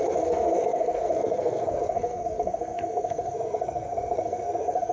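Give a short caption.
Radio-controlled model truck running with a steady mechanical rattle.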